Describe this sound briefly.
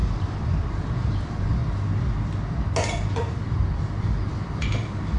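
Whirlpool bathtub's pump and jets running with a steady low hum.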